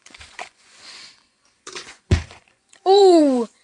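A plastic Smartwater bottle, flipped, landing upright on carpet with one dull thud about two seconds in. A loud whoop follows about a second later.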